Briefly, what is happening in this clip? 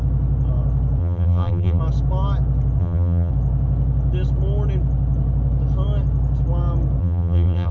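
Steady road and engine drone inside a truck's cabin while driving on the highway, with a voice talking over it.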